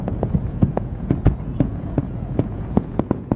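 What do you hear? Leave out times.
Aerial fireworks shells bursting in quick succession.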